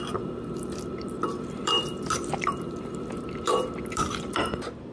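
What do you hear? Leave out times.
Metal fork clinking and scraping against a ceramic bowl while mixing noodles with their seasoning sauce.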